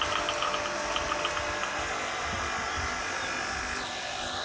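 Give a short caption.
Kärcher electric pressure washer running with the trigger held, its motor and pump humming while water sprays from the lance.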